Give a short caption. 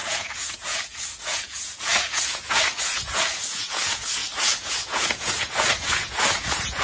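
Stiff-bristled push broom scrubbing the slats of a roller shutter on wet, soapy concrete, in rhythmic back-and-forth strokes.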